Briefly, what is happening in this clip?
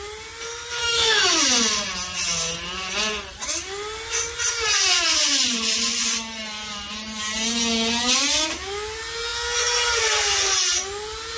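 Small handheld power tool with a thin bit working at the Corvette's door edge.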